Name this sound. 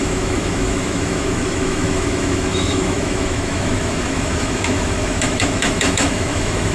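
spoon and pot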